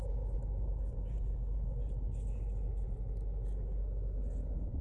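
Semi-truck's diesel engine idling with a steady low rumble.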